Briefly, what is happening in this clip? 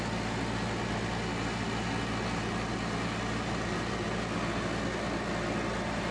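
Diesel engine of a Carrier Ultra XT truck refrigeration unit running steadily, with an even engine note that does not change.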